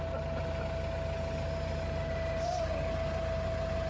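Tractor engine idling steadily, a low even rumble with a thin steady whine above it.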